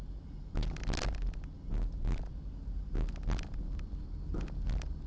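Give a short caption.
Car driving at night, heard from inside the cabin: a loud, steady low road rumble with frequent irregular knocks and clicks.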